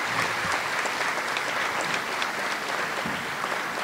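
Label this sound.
applause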